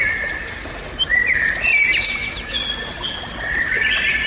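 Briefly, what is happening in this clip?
Many small birds chirping and twittering at once, overlapping calls and short trills without pause.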